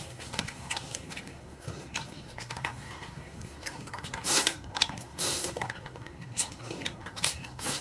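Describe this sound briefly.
Someone eating: chewing, with irregular clicks and knocks of utensils against bowls and dishes.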